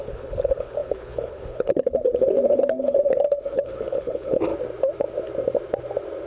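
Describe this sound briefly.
Muffled underwater sound picked up by a camera submerged in a swimming pool: a steady wavering drone with bubbling and many small clicks.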